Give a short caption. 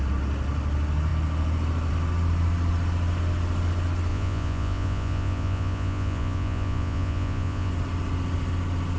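Truck engine running steadily with a strong low hum, heard from inside the cab as it drives slowly.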